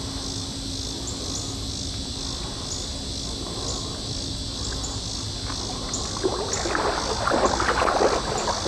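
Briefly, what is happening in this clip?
Steady chorus of insects chirping in rapid pulses, high-pitched.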